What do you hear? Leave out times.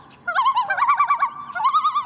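Emergency vehicle sirens: a steady wailing tone.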